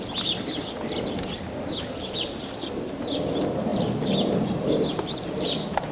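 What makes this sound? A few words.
bird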